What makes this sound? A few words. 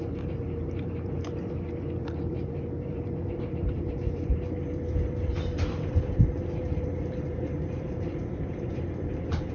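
cat eating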